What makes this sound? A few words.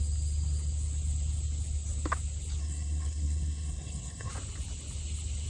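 insects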